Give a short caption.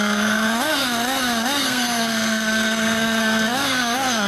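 Small single-cylinder nitro glow engine of a TLR 8IGHT 4.0 1/8-scale buggy idling steadily at a high pitch.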